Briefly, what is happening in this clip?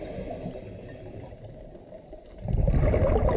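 Scuba diver breathing through a regulator underwater.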